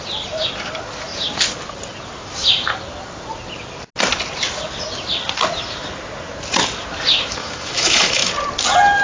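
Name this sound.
pruning shears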